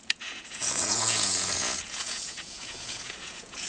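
Gas escaping from a mare's rectum around a vet's palpating arm during a rectal exam: a loud hissing "pppshhh" with a low buzzy flutter, lasting about a second, starting about a second in. Plastic palpation sleeve rustling and clicking around it.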